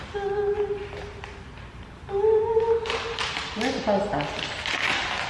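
A woman humming a few long held notes, each about a second long, then starting to talk near the end.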